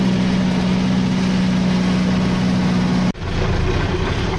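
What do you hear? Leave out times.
A farm tractor's diesel engine running under way.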